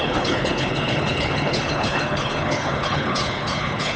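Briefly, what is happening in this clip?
Metra MP36PH-3S diesel locomotive passing with its engine running.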